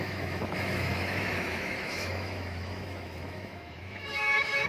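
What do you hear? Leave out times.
Truck horns sounding several times over the steady drone of truck engines on the road.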